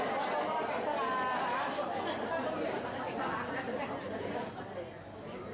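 Several people talking at once in a hall, an overlapping chatter of audience voices that dies down near the end.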